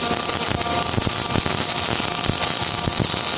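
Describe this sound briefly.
Gas metal arc (MIG) welding arc burning steadily, set at about 280 amps and 30 volts.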